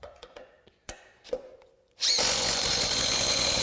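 A few faint knocks, then about two seconds in a DeWalt Atomic compact impact driver starts abruptly and runs steadily under load, hammering a lag screw down into wood.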